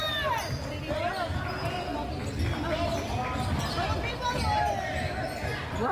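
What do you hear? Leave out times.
Sounds of a basketball game in a gym: a basketball bouncing on the hardwood court, with sneaker squeaks and players and spectators calling out throughout.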